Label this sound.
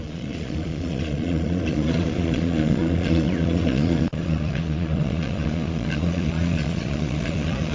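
steam whistle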